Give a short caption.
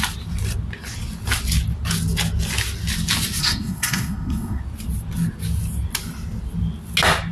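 A printed wrapper rustling and crinkling in the hand as the oil left in it is rubbed over a ball of bread dough.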